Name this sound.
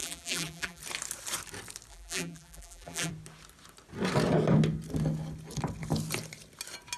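slime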